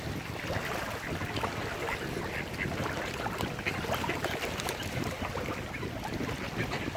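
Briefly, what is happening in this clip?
Mallard ducks quacking, short scattered calls over a steady low background noise.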